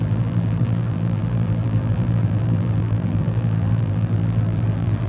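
Steady low hum and rumble inside a large traction elevator cab while it travels, with the cab's loud ventilation fan running.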